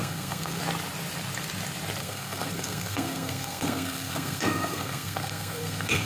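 Oil sizzling steadily in a metal kadhai as bay leaves and spices fry, stirred with a steel spoon that clinks against the pan a few times in the second half.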